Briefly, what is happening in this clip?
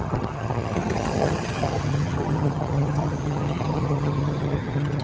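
Wind rushing over the microphone and low rumble of a bike in motion on the trail.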